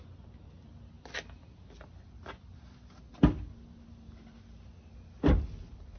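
Two dull thumps about two seconds apart, the second a little longer, with a fainter click before them.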